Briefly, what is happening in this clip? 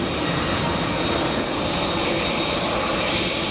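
Twin turbofan jet engines of a Boeing 787 Dreamliner running at taxi power as the airliner rolls toward the camera, a steady loud rush with a thin high whine on top.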